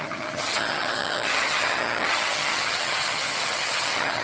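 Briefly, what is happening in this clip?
Vacuum cleaner running, its hose nozzle sucking up bread and food off a tile floor. The rush of suction and its whine change abruptly several times, as food blocks and clears the nozzle.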